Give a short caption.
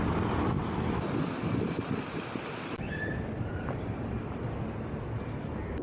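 Outdoor city street noise, mostly road traffic, heard as a steady rush. It comes in several short clips that change abruptly from one to the next.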